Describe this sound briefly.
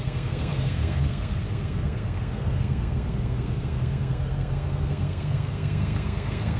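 Engine drone and road noise from inside a moving vehicle, steady throughout.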